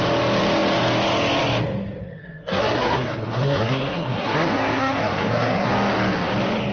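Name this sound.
monster truck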